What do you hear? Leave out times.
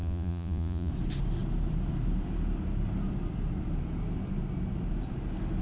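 A low, steady rumble close to the microphone, with a few faint clicks above it.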